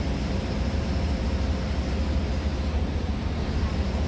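Steady cabin noise of a bus at highway speed, heard from the driver's cab: a low engine rumble under an even hiss of tyres on the rain-soaked road.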